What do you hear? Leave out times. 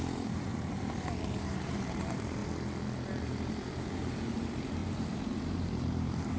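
A pack of Honda-powered quarter midget race cars running on a dirt oval, their small single-cylinder engines making a steady buzz.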